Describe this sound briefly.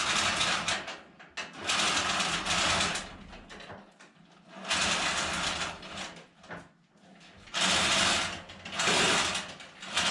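Hand chain hoist being worked by hand.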